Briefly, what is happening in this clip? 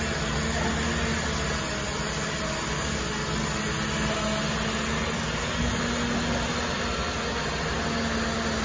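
Caterpillar 319D tracked excavator's diesel engine running steadily with a low hum while the machine digs and swings a loaded bucket.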